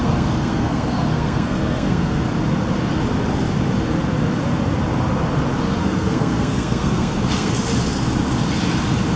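Steady low rumbling background noise with no clear events, and a short hiss about seven and a half seconds in.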